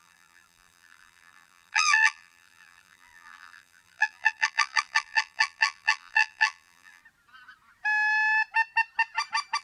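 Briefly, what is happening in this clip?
Goose honking, loud and close.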